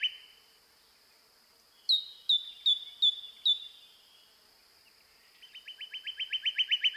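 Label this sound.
bird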